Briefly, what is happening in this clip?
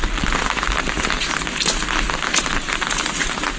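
Steady rain falling, with many close drops ticking irregularly.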